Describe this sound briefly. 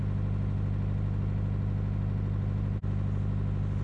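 Compact diesel tractor engine running steadily under the front loader while it carries and sets down a round hay bale. Its steady note shifts abruptly a few times.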